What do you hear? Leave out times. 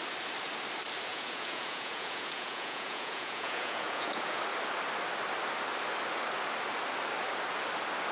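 Hamburger patties sizzling as they cook: a steady crackling hiss with a few small pops.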